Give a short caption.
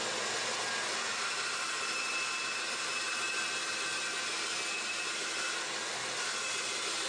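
Handsaw cutting white oak in quick back-and-forth strokes, in three short stretches.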